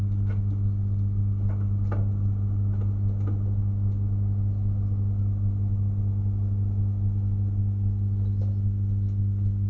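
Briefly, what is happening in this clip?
Steady low electrical hum with a ladder of overtones, unchanging throughout. Faint soft sounds from pigeons in the loft come through a few times.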